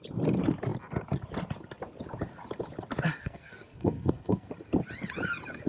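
Water slapping and sloshing against a plastic kayak hull, with irregular knocks, while a fishing reel is worked during a fight with a hooked salmon. Near the end a wavering high whine sounds for about a second and a half.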